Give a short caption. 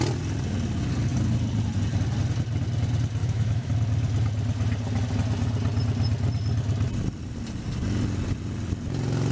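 Harley-Davidson Sportster 72's 1200cc air-cooled V-twin engine running steadily under way, with wind noise over the microphone.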